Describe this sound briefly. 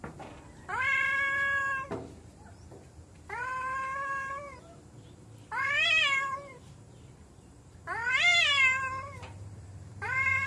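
A cat yowling at another cat in an angry standoff.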